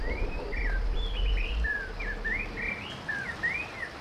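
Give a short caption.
A deep, low rumble.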